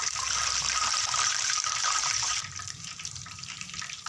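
Hot oil sizzling loudly around a whole katla fish deep-frying in a pan as it is lifted and turned with a metal spatula; the sizzle drops to a quieter bubbling about two and a half seconds in.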